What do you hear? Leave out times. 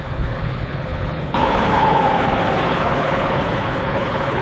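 Stryker eight-wheeled armoured vehicles running in a slow convoy, diesel engine noise with a steady whine that slides down in pitch.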